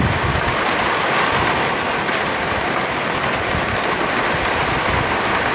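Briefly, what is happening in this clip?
Steady rain falling on a wet flat roof.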